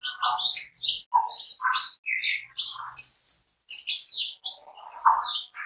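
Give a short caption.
Newborn chicks peeping over and over in short, high chirps, with lower calls mixed in among them, as they feed with the hen at a bowl of grain.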